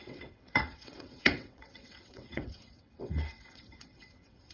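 Metal spoon stirring stiff cookie dough and chopped chocolate in a ceramic bowl: low scraping and squishing with a few short clinks of the spoon against the bowl, roughly a second apart.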